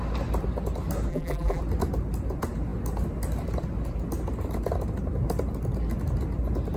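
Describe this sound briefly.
Fingers typing on a laptop keyboard: rapid, irregular key clicks over a steady low room hum.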